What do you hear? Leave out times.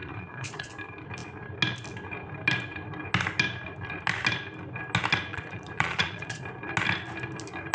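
Glass marbles rolling steadily along a wavy grooved wooden marble-run slope.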